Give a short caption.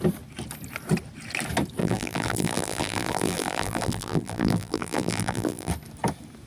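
Water lapping and splashing against the hull of a small outrigger boat, with scattered light knocks and clicks.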